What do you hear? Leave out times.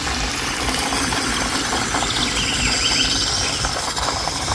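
Small electric RC monster truck driving through shallow puddles on wet concrete, with water splashing over a steady outdoor background noise.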